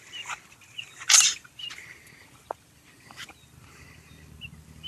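A single short, sharp, hissy snap about one and a half seconds in, over faint bird chirps.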